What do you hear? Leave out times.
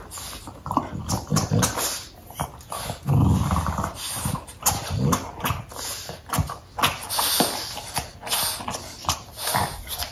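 Boston terriers play-growling while they tussle over a red ball toy.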